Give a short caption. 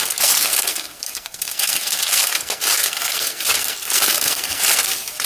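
Clear cellophane bag and crinkle-cut paper shred filler being handled and spread out by hand, crinkling and rustling in irregular bursts.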